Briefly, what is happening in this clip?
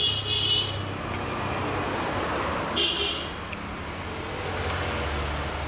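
Road traffic.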